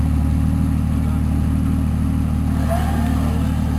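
Rock crawler's engine running steadily at low revs as the rig creeps over rocks.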